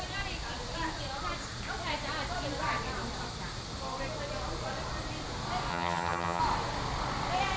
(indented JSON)
{
  "title": "Ln., Sec., Bao’an St., Shulin Dist. - Walking through the traditional market",
  "date": "2012-06-20 10:36:00",
  "description": "Cicadas called, Walking through the traditional market\nBinaural recordings\nSony PCM D50 + Soundman OKM II",
  "latitude": "24.99",
  "longitude": "121.43",
  "altitude": "20",
  "timezone": "Asia/Taipei"
}